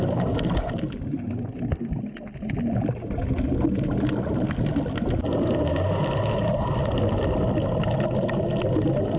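Muffled underwater sound from a camera held beneath the sea: low rumbling and gurgling as a scuba diver breathes out through the regulator, sending bubbles up. A faint steady hum comes in about five seconds in.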